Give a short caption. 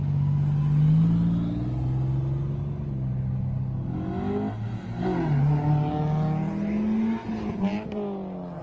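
Several cars accelerating away one after another, engines revving up and easing off as each pulls past.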